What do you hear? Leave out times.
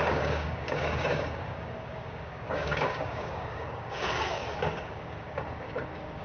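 Forestry harvester at work: a LogMax 6000B harvester head's hydraulic saw, fitted with a JPS R5500 and 3/4-inch chain conversion kit, bucking logs in a series of short cutting bursts over the steady drone of the machine's diesel engine.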